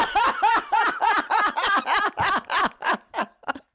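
A woman laughing hard: a long, quick, even run of ha-ha pulses, about six a second, that thins out into a few short breathy gasps near the end.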